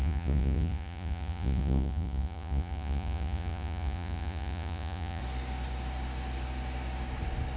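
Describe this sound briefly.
A steady low engine-like hum with a faint steady whine above it, and wind gusting on the microphone now and then.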